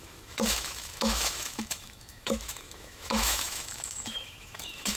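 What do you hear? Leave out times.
An axe chopping wood.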